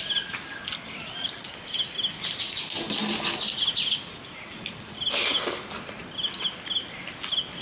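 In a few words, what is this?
birds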